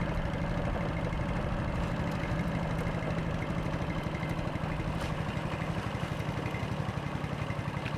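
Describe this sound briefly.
Mud Buddy longtail mud motor running at speed, pushing a canoe through water only an inch or two deep.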